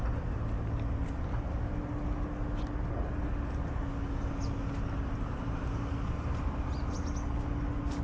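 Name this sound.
traffic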